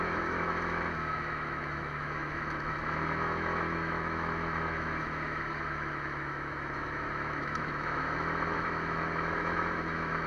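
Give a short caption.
Kymco MXU 300 ATV engine running steadily. Its engine speed sags and picks back up a few times.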